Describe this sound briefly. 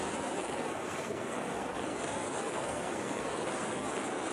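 Steady rush of wind on the microphone mixed with skis hissing over packed snow on a downhill run.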